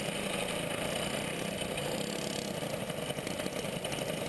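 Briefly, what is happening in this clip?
A go-kart's single-cylinder engine running continuously at a fairly steady pitch, heard close up from on board the kart.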